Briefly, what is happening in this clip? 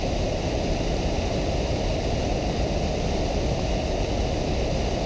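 Waterfall: water pouring steadily over a wide curved weir into churning white water, a constant heavy rush weighted toward the low end, unchanging throughout.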